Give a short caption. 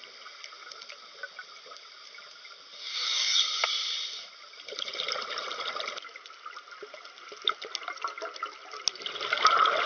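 Scuba diver breathing through a regulator underwater.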